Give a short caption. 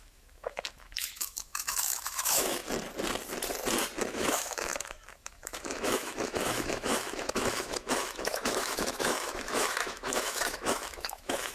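Crisp round ripple-patterned biscuits being bitten and crunched close to a lapel microphone, a dense run of crunches and chewing broken by a few short pauses between bites.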